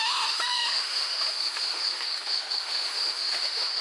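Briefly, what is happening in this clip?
Steady, finely pulsing chorus of insects.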